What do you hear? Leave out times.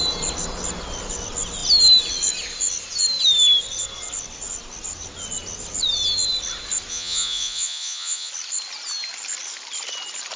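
Outdoor nature ambience: a continuous high, fast-pulsing insect trill with repeated short bird chirps that fall in pitch.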